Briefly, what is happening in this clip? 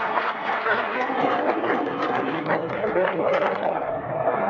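Jet engine noise of a Belgian Air Force F-16 (Pratt & Whitney F100 turbofan) flying a display manoeuvre.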